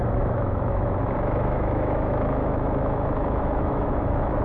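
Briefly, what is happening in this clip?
Suzuki DR-Z400 dual-sport motorcycle's single-cylinder engine running while riding along, mixed with loud wind rumble on the microphone.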